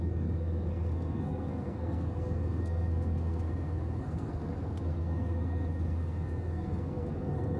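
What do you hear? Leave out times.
Cabin noise of an Airbus A321 in flight: a steady roar of airflow and its IAE V2500 engines.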